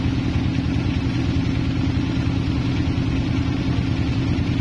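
Sawmill machinery running steadily with no cut under way: an even, low, engine-like drone that holds the same level throughout.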